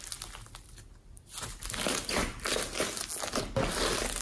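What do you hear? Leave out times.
Hands kneading and squeezing a large lump of slime mixed with small foam beads: a dense run of small pops and clicks as the slime is pressed and stretched.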